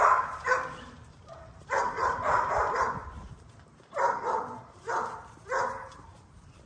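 XL bully puppies barking in five bursts: two drawn-out ones of about a second each, then three short ones, while they jostle at a shared food pan.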